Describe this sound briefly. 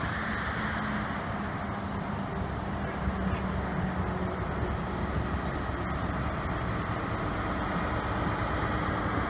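Diesel InterCity 125 high-speed train pulling slowly out of the station: a steady engine drone with rolling wheel noise, growing gradually louder as the rear power car draws near.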